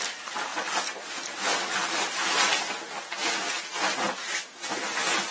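Fabric of a deflated inflatable sofa bed rustling and rubbing as it is pulled about and unfolded by hand, in a series of irregular swishes.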